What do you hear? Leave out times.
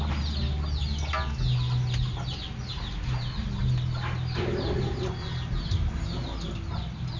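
Chickens clucking.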